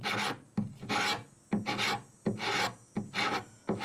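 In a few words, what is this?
hand scraper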